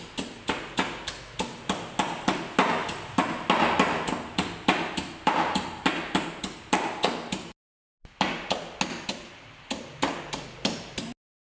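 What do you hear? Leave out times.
Wooden pestle pounding garlic, salt and red chillies in a wooden mortar, crushing them into a spice paste.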